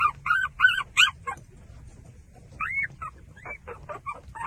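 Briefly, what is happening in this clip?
Newborn puppies squeaking and whimpering while nursing.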